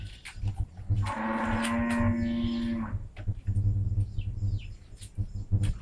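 A farm animal giving one long, steady call lasting nearly two seconds, starting about a second in, followed by a fainter call, with small birds chirping briefly in the background.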